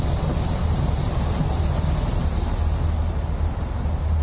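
Heavy rain beating on a vehicle's roof and windscreen, heard from inside as a loud, steady hiss over a steady low rumble of the vehicle.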